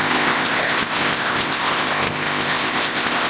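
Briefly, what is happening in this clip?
Heavy rain mixed with hail, a dense steady patter of many small impacts on a camper's awning overhead and on the gravel and grass, with water pouring off the awning's edge.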